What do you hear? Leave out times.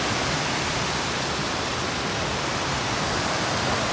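Steady rush of a waterfall, an even hiss of falling water.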